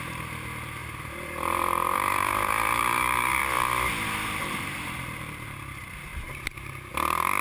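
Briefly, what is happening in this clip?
Racing ATV engine heard from onboard.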